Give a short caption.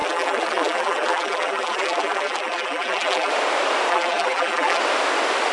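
Rushing whoosh of the wings of a dense flock of thousands of common starlings in a murmuration.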